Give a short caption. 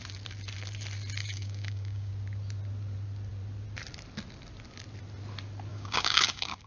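Fried breadcrumb-coated potato cheese ball being pulled apart by hand, its crisp crust crackling and crunching.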